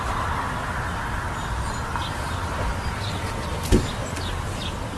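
Small birds chirping outdoors: many short, high calls scattered throughout, over a low steady rumble, with a single thump about four seconds in.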